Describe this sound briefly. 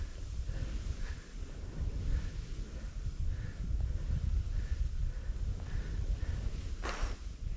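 Wind buffeting the camera microphone during a ski descent in powder snow, a dense, gusting low rumble over the hiss of skis running through snow.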